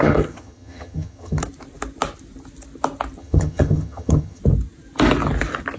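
A spatula folding chocolate mousse in a bowl: irregular soft knocks and scrapes as it works through the mix and touches the bowl.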